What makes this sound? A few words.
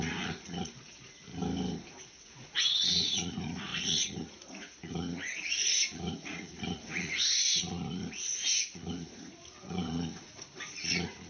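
pig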